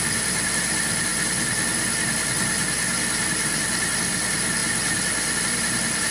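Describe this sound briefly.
Chinese mini lathe running at about 300 rpm while a DCMT 070204 carbide insert takes an intermittent cut on a tool steel block.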